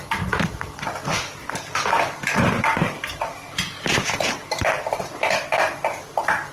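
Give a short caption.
A spoon tapping and scraping against a non-stick frying pan as grated onion is spread and knocked off into it.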